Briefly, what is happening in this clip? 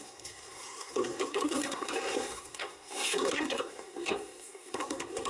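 A gloved hand twisting and working a sink drain pipe joint.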